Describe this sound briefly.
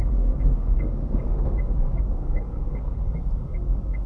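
Car cabin noise while driving slowly, recorded from inside: a steady low rumble of engine and tyres with occasional sharp knocks.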